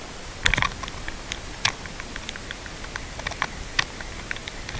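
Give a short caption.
Water splashing and crackling around an underwater camera rigged on a fishing line near the surface, with irregular clicks and knocks from the line's snap swivel against the camera.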